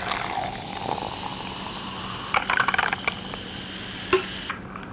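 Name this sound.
soda pouring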